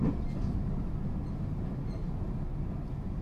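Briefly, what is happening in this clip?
JR West 225 series 5100 electric train running at speed, heard from on board. A steady rumble of wheels on rail, broken by an occasional knock as the wheels cross rail joints.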